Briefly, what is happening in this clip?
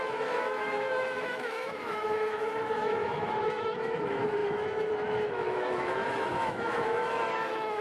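Several motorcycle-engined kartcross buggies racing together on a dirt track. Their engines rev high, overlapping, with pitches rising and falling as they accelerate and ease off through the corners.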